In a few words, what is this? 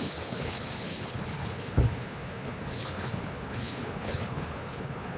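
sizzling oil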